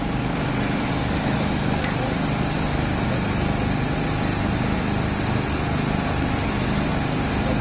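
An engine running steadily at one constant speed, an even hum over a broad hiss.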